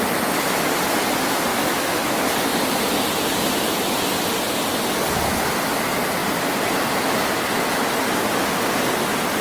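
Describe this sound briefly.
Fast river rushing through whitewater rapids: a steady, even rush of water.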